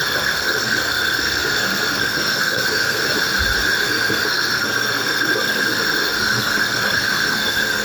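Pot of chicken and red kuri squash soup simmering: faint, scattered soft bubbling pops over a steady faint hiss.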